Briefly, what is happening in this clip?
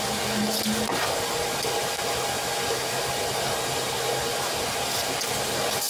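Close-up handling sounds: scattered soft clicks and taps of a gloved hand working metal tubes of adhesive paste against cardboard.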